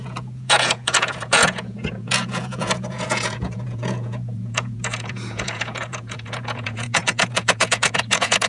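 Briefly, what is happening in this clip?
Small stainless steel bolts, washers and nuts clinking and rattling as they are handled and fitted by hand through aluminium brackets on a fibreglass kayak hull.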